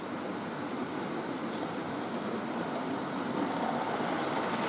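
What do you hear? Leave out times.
Model railway goods train running on the track, its wheels clattering over the rail joints.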